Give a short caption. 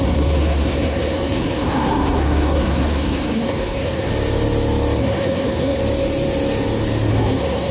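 CNC vertical machining center milling a metal block: the spindle runs with a steady hum and a steady whine, over a steady hiss from the cut and the coolant spray.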